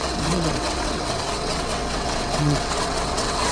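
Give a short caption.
Small electric motor of a homemade toy onion-seed thresher running steadily as it threshes.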